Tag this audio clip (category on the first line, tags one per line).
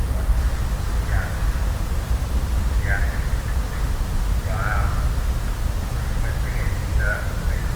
Soundscapes > Nature
alice-holt-forest
field-recording
meadow
nature
phenological-recording
raspberry-pi
soundscape